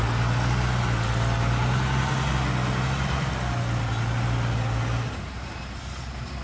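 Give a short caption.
Heavy diesel engines of earthmoving machinery running, the engine note rising and falling as they work.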